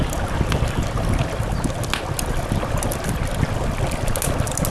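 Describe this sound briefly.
Wood campfire crackling, with a few sharp pops at irregular intervals, over a steady low rush of river water and wind on the microphone.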